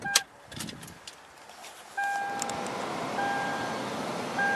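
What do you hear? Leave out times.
A few clicks and rattles.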